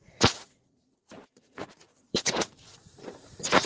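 Handling noise on a phone's microphone: short knocks and rubbing in several bursts as the phone is moved and turned. The loudest knock comes about half a second in, with further clusters near the middle and near the end.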